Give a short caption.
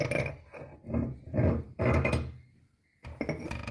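Metal meat grinder parts being taken apart by hand: the cutting plate and knife knock, scrape and clank against each other, the wooden base and the steel tray.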